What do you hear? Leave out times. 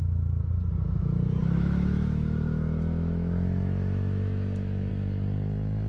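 A motor vehicle engine running.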